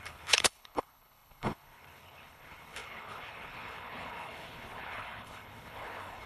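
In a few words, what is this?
rifle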